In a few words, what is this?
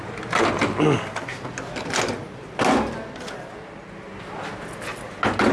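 microwave latch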